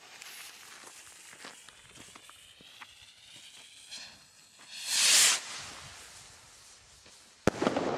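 PyroArt 'Purple Chrysanthemum' ball-head firework rocket: the lit fuse hisses and sputters for about five seconds, then the rocket launches with a loud whoosh. About two seconds later comes a sharp bang as the head bursts, a hard-hitting break, and it dies away in a long echoing rumble.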